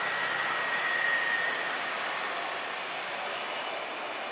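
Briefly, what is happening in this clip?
Singapore Airlines Boeing 777-300 jet engines on landing.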